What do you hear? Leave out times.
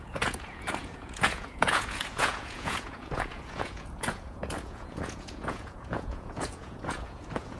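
Footsteps on a cobblestone street at a steady walking pace, each step a short scuffing click on the stones.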